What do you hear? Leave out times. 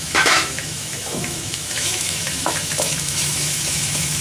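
Chopped ginger, garlic and green chillies sizzling in hot oil in a nonstick pan while a wooden spatula stirs them.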